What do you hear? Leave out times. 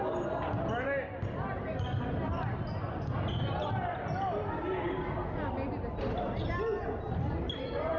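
A basketball bouncing on a hardwood gym floor in live play, with sharp knocks at irregular intervals, over players' and spectators' voices calling out, echoing in a large gymnasium.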